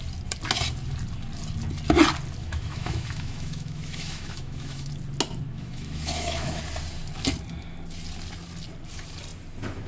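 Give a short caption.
Metal spatula stirring and scraping a crumbly pinni mixture in a pan with ghee, with scattered scrapes and knocks against the pan and a light sizzle. A steady low hum runs beneath.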